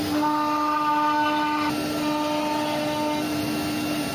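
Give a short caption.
CNC wood router machining a panel: a steady high spindle whine over machine noise.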